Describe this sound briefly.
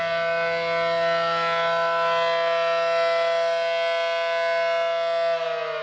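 ACA Allertor 125 rotating electromechanical siren with a 9/12-port chopper, sounding its two-tone chord in a slow wail, the attack signal.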